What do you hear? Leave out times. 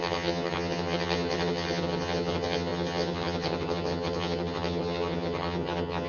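Roller coaster train being hauled up the chain lift hill: the lift chain and track clatter rapidly and continuously, over a steady hum from the lift drive.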